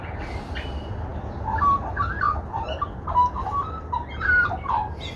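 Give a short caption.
Australian magpies warbling.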